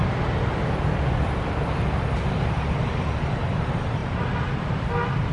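Steady low rumble of city road traffic, with a short higher-pitched note about four and a half seconds in.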